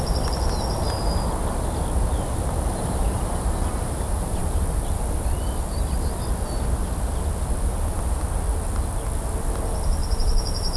Florac, Dolmen de la Pierre Plate